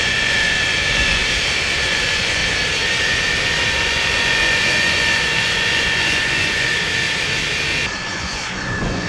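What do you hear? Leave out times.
AV-8B Harrier II's Rolls-Royce Pegasus turbofan running on the deck: a loud jet whine of several steady high tones over a rushing hiss.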